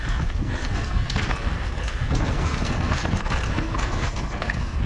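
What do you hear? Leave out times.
Wind buffeting the microphone of a camera on a mountain bike descending a dirt downhill trail, with tyre noise on the dirt and a steady clatter of the bike's chain and parts over bumps.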